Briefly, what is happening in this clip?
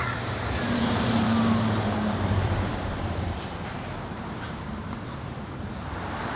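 A heavy Tatra fire-brigade truck passing with its diesel engine rumbling under a faint wailing siren.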